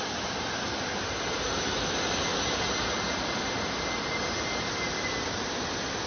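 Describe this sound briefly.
SEPTA Silverliner IV electric multiple-unit commuter train rolling past close by.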